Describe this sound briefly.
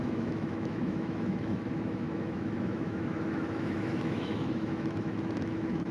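Tow truck driving at highway speed: steady engine and road noise with a low hum.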